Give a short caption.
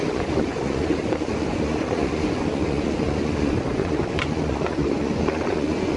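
Gale wind blowing hard across the microphone, a steady rushing noise that swells briefly in gusts.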